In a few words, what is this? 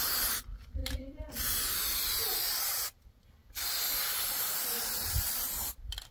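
spray can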